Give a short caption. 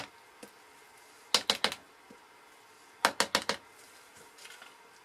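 Spatula rapped against the rim of a plastic mixing bowl to knock off the last of the soap batter: three quick runs of four or five sharp taps.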